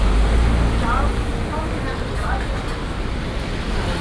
walking in the Street, Traffic noise
Taipei City, Taiwan